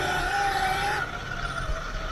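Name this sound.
electric dirt bike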